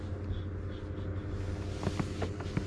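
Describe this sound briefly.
Steady low motor hum with several even overtones, holding one pitch.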